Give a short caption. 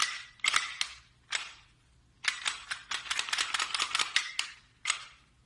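Airsoft pistol being handled.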